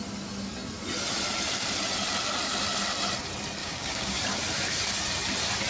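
Thick chicken curry sizzling and bubbling in a steel pot as it is stirred with a spatula, the chicken simmered until tender. A loud, steady hiss starts about half a second in.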